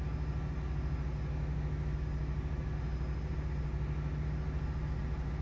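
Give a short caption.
Lobster boat's inboard engine running steadily under way, heard from inside the wheelhouse.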